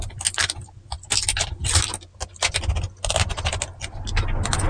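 Small sharp clicks and ticks of a screwdriver and small screws being worked out of the metal plate on the back of a laptop's top case, with one louder click about one and a half seconds in and a short rustling scrape near the end.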